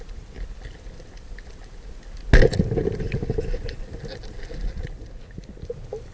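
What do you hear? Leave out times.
Speargun fired underwater.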